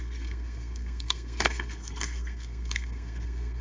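A few light, sharp clicks and taps as small capped glass vials are handled and set down on a wooden tabletop, over a steady low hum.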